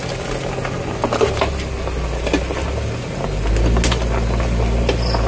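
A handful of faint, scattered clicks and taps of a metal ladle knocking against a pot of simmering chicken soup while stirring, the sharpest about three and a half seconds in.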